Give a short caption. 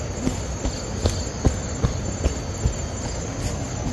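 Steady high-pitched chirring of insects, such as crickets or cicadas, with a few scattered soft clicks and knocks, likely footsteps.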